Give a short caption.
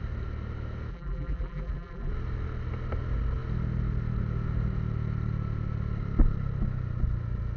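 Motorcycle engine running under way, heard from on the bike along with road and wind rumble, its note swelling and easing several times with the throttle.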